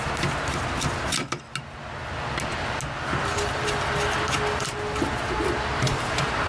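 Screwdriver turning a small screw in a Rochester Monojet one-barrel carburetor, with scattered sharp metal clicks and ticks over a steady background hum.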